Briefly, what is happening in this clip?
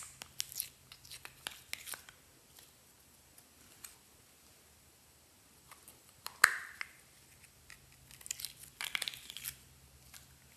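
Small plastic containers of slime toppings being handled and snapped open and shut: scattered clicks, pops and crinkly rustles with quiet gaps between.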